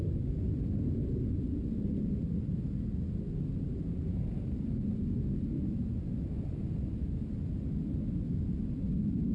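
Wind buffeting a GoPro's microphone: a steady low rumble that swells about a second before the end.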